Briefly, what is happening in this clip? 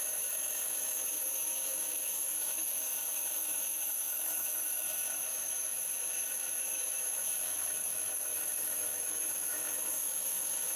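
Angle grinder fitted with a diamond core bit, drilling a hole into a stone countertop.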